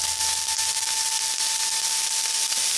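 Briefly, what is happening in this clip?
Cubed capsicum, onion and tomato in sauce sizzling on low heat in a non-stick frying pan: a steady hiss scattered with sharp crackling pops.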